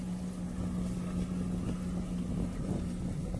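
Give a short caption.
Motorboat engine running steadily, a low drone whose pitch shifts a few times, over a haze of wind and water noise.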